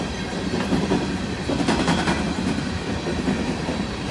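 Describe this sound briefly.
Empty coal hopper cars of a freight train rolling past close by.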